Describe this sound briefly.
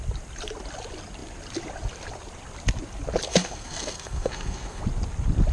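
Wind buffeting the microphone in gusts.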